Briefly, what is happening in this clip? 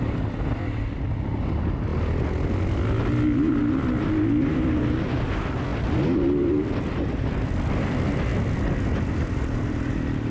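Motocross dirt bike engine heard from an on-board camera, revving up and falling back again and again as the rider accelerates and eases off around the track.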